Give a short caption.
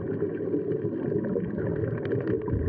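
Muffled underwater rushing and gurgling from scuba divers' regulators and exhaled bubbles, heard through an underwater camera housing. There are a few sharp clicks along the way.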